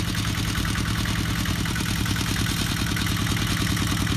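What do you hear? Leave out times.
Kubota tractor engine running steadily under work, growing gradually louder.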